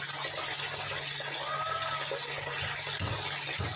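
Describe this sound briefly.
Kitchen tap running steadily into a sink and a basin of water as pieces of fish are rinsed under the stream.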